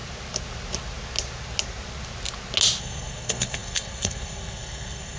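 Small clicks and ticks of fingers prying a lithium pouch battery out of a plastic smartwatch case, with one sharper snap about two and a half seconds in.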